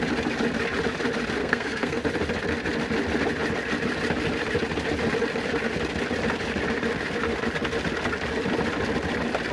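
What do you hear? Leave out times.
Stone-crushing plant running: a Metso GP100 cone crusher and its conveyor belts carrying crushed gravel and boulders, making a steady mechanical din with a rattle.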